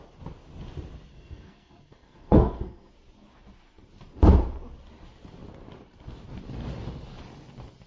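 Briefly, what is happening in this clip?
Vinyl of a large inflatable wolf pool toy being squeezed and rubbed, with irregular crinkling and squeaking between about half a dozen loud, sharp pops as the toy is punctured.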